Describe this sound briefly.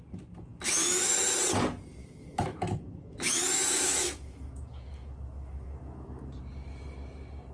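Cordless drill driving screws into the plywood box top.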